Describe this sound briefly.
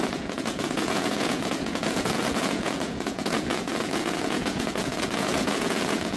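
Fireworks display at full intensity: a dense, continuous barrage of shells bursting and crackling in rapid succession.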